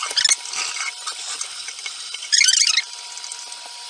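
A click, then a brief high squeak a little past the middle, as the kitchen tap is turned over to feed the water ionizer; a faint steady tone runs underneath.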